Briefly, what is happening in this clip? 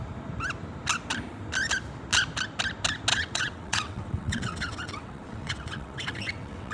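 Budgerigars chirping and warbling.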